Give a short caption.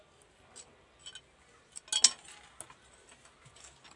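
Small metallic clicks, taps and scrapes as the rusty die-cast metal body of a toy model car is handled and taken apart, irregular, with a few louder knocks.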